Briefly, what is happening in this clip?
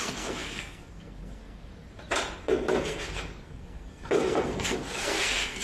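Dry pigeon feed (mixed seeds, peas and grain) rattling and rustling as hands stir it in a plastic bucket.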